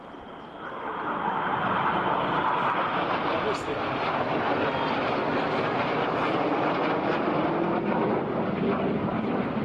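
Several BAE Hawk T1 jets passing overhead: the jet engine noise swells about half a second in and stays loud, deepening in pitch later as they go past.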